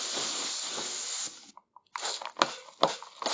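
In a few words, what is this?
spray paint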